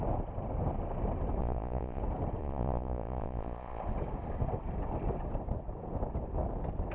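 Steady wind buffeting the microphone aboard a sailing yacht under way, with the rush of water along the hull beneath it.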